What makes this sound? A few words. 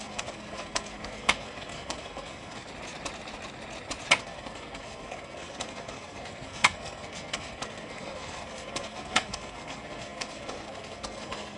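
stationary engine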